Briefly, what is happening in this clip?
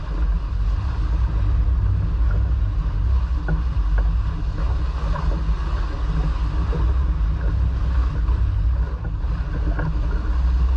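Wind rumbling steadily on the microphone aboard a sailboat under way, with water rushing along the hull.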